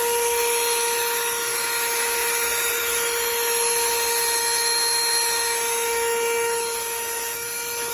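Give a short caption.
Small handheld cordless vacuum cleaner running steadily with a high motor whine.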